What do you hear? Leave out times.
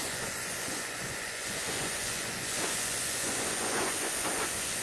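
Kärcher mini electric pressure washer jet spraying water onto a metal boat trailer frame.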